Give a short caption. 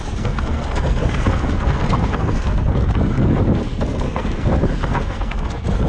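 Titanium hardtail mountain bike descending a dirt singletrack: wind rushing on the microphone over tyre noise on dirt and leaves, with many small clatters and knocks from the rigid bike over bumps.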